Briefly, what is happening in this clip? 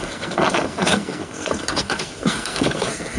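Irregular small clicks, scrapes and rustles of hands and a flathead screwdriver working fabric-covered pillar trim under the rubber door weather stripping.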